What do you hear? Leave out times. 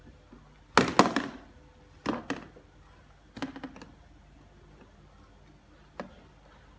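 Baby knocking and clattering a plastic clip-on fan against a plastic high-chair tray: irregular knocks and taps.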